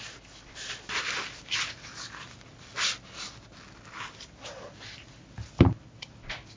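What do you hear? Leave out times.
Paper shop towel rubbing and crinkling as greasy bicycle bottom bracket and headset bearing parts are wiped clean.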